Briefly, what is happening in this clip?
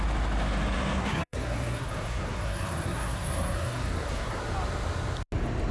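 City road traffic.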